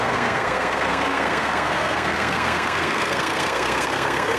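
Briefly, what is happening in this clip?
Vintage tractor engine running steadily as the tractor drives slowly past on the road, with a van going by.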